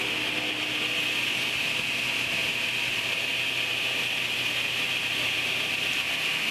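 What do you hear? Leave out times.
Delta Unisaw table saw driven by its repulsion-induction bullet motor, running at speed with a steady whine, the blade turning in the proper direction with the brush ring set for forward rotation.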